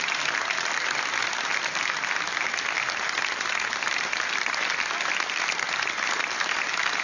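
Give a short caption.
Theatre audience applauding at a curtain call: dense, steady clapping from a full house that keeps on without a break.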